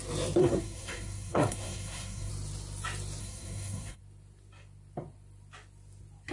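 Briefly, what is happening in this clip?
Eggplant omelette slices sizzling in oil on an electric griddle, with a spatula scraping and knocking as they are lifted onto a plate.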